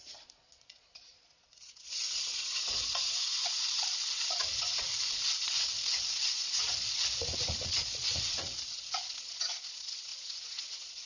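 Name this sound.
frying rice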